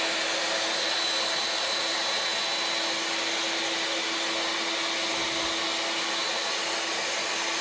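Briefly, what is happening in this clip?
Hitachi Koki MB-21A magnetic drill press motor running steadily with no load, a whine over a rushing hum.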